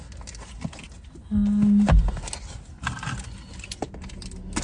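A small taped cardboard parcel being opened with a car key: faint scrapes, rustles and a few light clicks. About one and a half seconds in, a short hummed note that is the loudest sound.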